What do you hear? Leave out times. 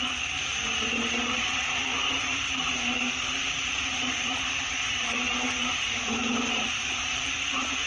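Forest ambience: a steady high insect drone.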